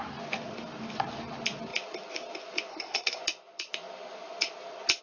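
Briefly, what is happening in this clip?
Kitchen knife chopping a red onion on a wooden board.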